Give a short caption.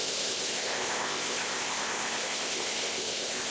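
Steady rushing wind noise on an outside-mounted camera of a Zenith STOL CH750 in flight.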